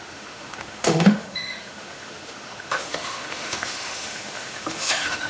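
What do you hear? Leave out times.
A metal spoon scraping and knocking against a stainless steel sauté pan as chicken pieces are stirred into a tomato-vegetable stew.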